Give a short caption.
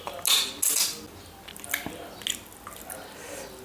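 Close-up chewing and crunching of fried fish: many short, irregular crunchy clicks.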